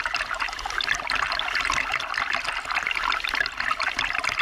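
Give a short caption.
River rapids rushing and splashing right at a water-level microphone: a dense, steady churn of water with many small splashes.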